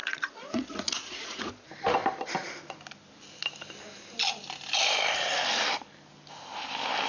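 Water poured from a plastic bottle into a glass jar with a few clicks, then a small handheld battery mixer wand whirring in the green drink. It runs for about a second, stops briefly, then starts again and keeps going.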